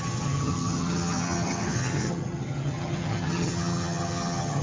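Monster truck engine revving hard under throttle. The pitch climbs for about two seconds, falls away briefly as the throttle comes off, then climbs again and holds high.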